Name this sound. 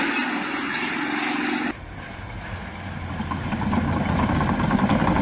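bulldozer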